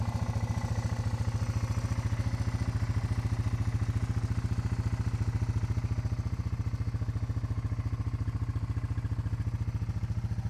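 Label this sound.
ATV engine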